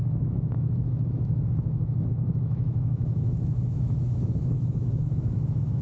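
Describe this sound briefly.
Harley-Davidson touring motorcycles' V-twin engines running with a steady low rumble.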